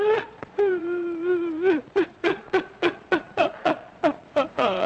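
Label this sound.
voice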